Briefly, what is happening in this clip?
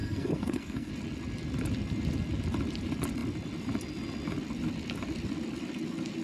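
Steady wind and tyre noise from a bicycle rolling along an asphalt road, with a continuous low hum.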